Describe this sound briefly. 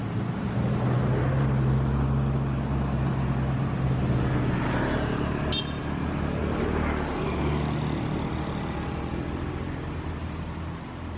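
A motor vehicle passing close by on the road.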